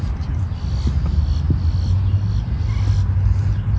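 Steady low wind rumble on the microphone, with faint high-pitched animal chirps repeating about once or twice a second.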